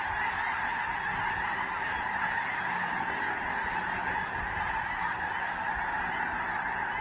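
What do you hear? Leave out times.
A large flock of geese honking together in a dense, unbroken chorus.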